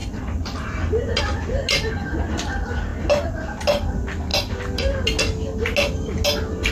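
Metal fork clinking and scraping against a ceramic plate while eating: irregular sharp clicks, the loudest about one and a half seconds in.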